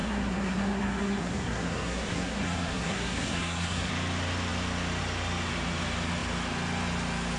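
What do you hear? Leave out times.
Stand-on commercial lawn mower's engine running steadily under mowing load, a continuous low hum.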